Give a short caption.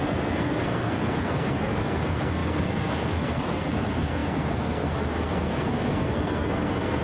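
Autorack cars of a freight train rolling past: a steady rumble and rattle of steel wheels on the rails.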